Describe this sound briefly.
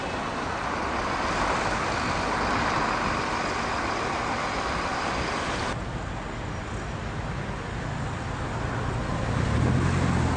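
Road traffic going by, cars and heavier vehicles.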